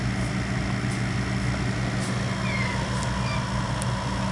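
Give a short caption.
A steady low mechanical hum with a few faint, short high chirps over it.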